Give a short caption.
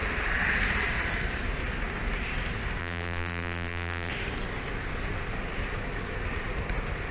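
N scale model train running on Kato Unitrack, picked up as a steady hiss by a mini camera riding on the train.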